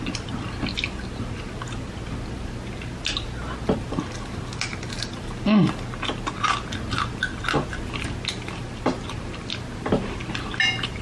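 Close-up chewing and biting of crispy Flamin' Hot Cheetos–crusted fried chicken wing: scattered crunches, wet mouth clicks and smacks, with one louder mouth sound about halfway through.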